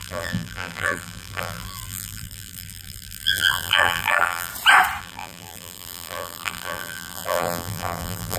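A puppy yipping: a few short, high calls in quick succession about three and a half to four and a half seconds in, with fainter yips near the end.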